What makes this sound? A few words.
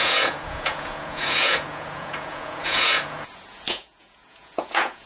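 angle grinder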